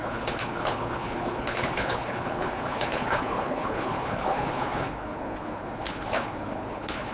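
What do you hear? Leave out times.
Road bike drivetrain running on a LeMond Revolution direct-drive trainer, with a steady whir from the trainer and chain and sharp clicks of gear shifts as the chain steps across an 11-speed Shimano cassette on a converted 10-speed freehub.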